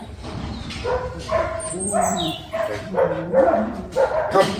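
A dog whining and yelping in a string of short calls whose pitch bends up and down, starting about half a second in.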